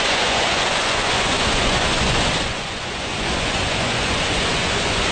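Falcon 9 rocket's nine Merlin 1D first-stage engines at liftoff: a loud, steady rushing noise, dipping briefly about two and a half seconds in.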